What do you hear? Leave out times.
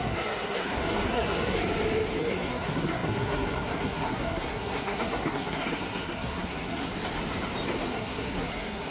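Freight train passing through at speed.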